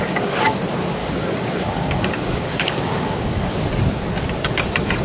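Light metallic clicks and ticks of steel fencing wire and pliers being handled, a handful of them scattered irregularly over a steady background hiss.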